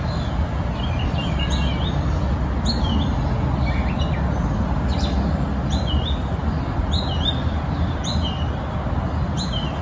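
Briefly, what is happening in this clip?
Birds chirping.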